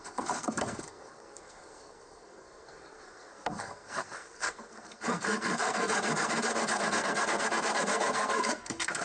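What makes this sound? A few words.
hand saw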